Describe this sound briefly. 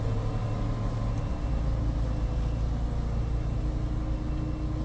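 Fire engine's diesel engine and road noise running steadily, heard from inside the cab while it drives.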